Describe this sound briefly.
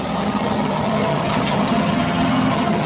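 Caterham 420R race car's 2.0-litre Ford Duratec four-cylinder engine running hard at high revs through a racing lap, heard onboard with wind rush.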